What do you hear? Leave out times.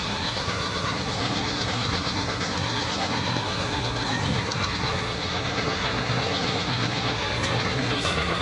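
A construction vehicle's engine runs steadily throughout.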